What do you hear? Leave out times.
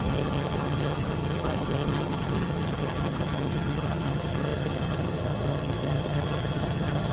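Beer bottle cooler's condensing unit running: the condenser fan blowing air over the coil, with the new 1/2 hp R-134a hermetic compressor running beneath it, a steady rush with a constant hum. It runs normally: the new compressor draws 8.8 A against a rated 9.5 A.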